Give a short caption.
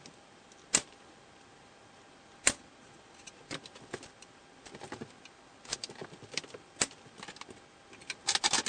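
Workshop handling noises: a few sharp knocks early on.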